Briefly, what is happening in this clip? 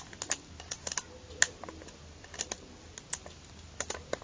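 Small screwdriver turning the battery-cover screw on a plastic Trackmaster Hyper Glow Ashima toy engine, with fingers handling the toy: faint, irregular clicks and ticks.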